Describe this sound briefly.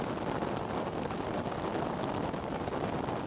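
Steady rush of airflow and wind noise on the microphone of a weight-shift microlight trike in cruising flight, blended with the running engine and pusher propeller.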